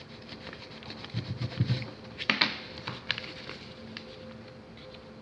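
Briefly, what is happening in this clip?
Sheet of printer paper rustling and crinkling as its edge is rolled up around a wooden pencil, with irregular sharp taps and clicks against the tabletop.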